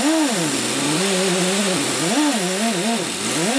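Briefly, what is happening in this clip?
Motor-driven cloth buffing wheel running against the fret ends and edge of a bass guitar fingerboard, its pitch wavering up and down over a steady hiss.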